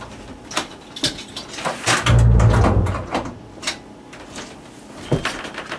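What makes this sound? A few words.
thumps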